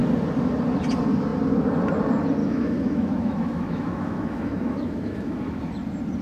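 Steady low engine rumble from distant motor traffic, slowly fading.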